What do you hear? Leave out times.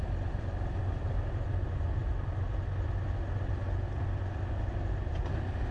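Yamaha motorcycle engine running on the move.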